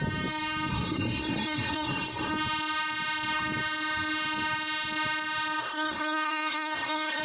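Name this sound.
train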